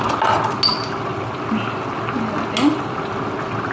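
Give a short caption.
Thick tomato and ground-beef spaghetti sauce bubbling as it simmers in a pot.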